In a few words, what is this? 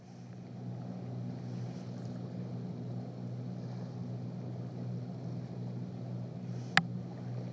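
engine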